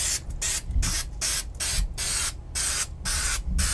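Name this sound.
spray can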